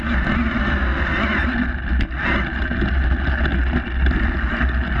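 Motocross bike running while ridden over dirt, with a steady engine note and heavy wind buffeting on the bike-mounted camera's microphone.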